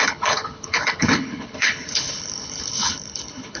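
A series of faint clicks and knocks from hands handling equipment: the gusli's pickup cable end and the amplifier's controls as the instrument is switched over to amplified sound. One sharper click stands out about two seconds in.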